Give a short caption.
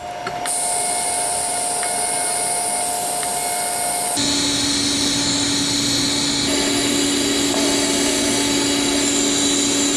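TIG welding arc on a cracked steel exhaust flange: a steady buzzing hiss over a constant hum.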